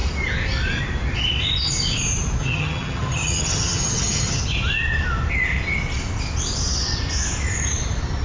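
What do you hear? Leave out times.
Birds calling: many short, overlapping chirps and calls, some sliding down in pitch.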